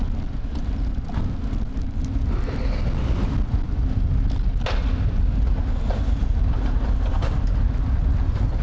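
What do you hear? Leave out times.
Ride noise of a vehicle travelling along a road.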